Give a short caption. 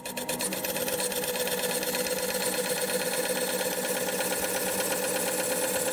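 McNaughton Center Saver curved coring blade cutting a kerf into a spinning wooden bowl blank on a lathe.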